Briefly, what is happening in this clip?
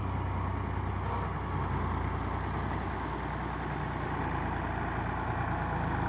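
Al-Ghazi tractor's diesel engine running under load as it tries to pull a trolley heavily loaded with sugarcane that is stuck in mud.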